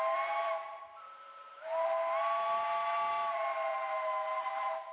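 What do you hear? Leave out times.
3-inch three-chime steam whistles blown from a shop steam boiler.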